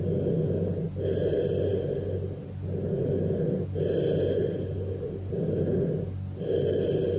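Cavernous bronchial breath sounds, heard through a stethoscope over a lung cavity: low-pitched breathing, about three breaths. Each expiration is louder and higher-pitched than the inspiration before it, with a short break between them. A steady low hum runs underneath.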